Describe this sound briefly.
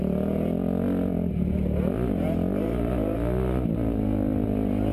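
Motocross dirt bike engine, heard up close from the riding bike. It revs up and drops back again and again as the rider accelerates, shifts and rolls off over the track's hills and jumps.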